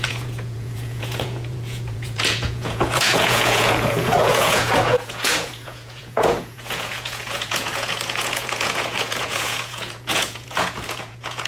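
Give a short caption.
Sterile packaging of a Bakri balloon catheter kit being opened and handled.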